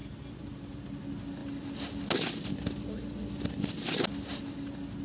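Two sharp sutli bomb firecracker bangs about two seconds apart, preceded by a building hiss. The sound cuts off abruptly just before the end.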